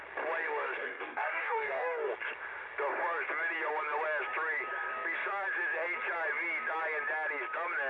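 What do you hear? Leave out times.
CB radio speaker playing voices coming in over the air, thin and narrow-band.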